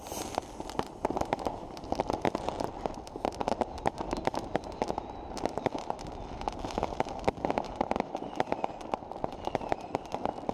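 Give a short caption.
Fireworks set off all across a city below: a dense, continuous crackle and popping of countless rockets and firecrackers.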